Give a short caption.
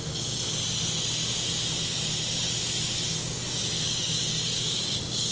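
Gravity-feed airbrush spraying solvent-based paint.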